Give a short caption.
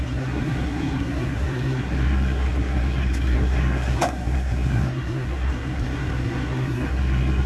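Farm tractor engine running steadily, with a few scattered sharp knocks.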